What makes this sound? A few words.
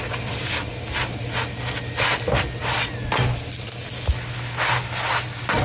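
hand clapping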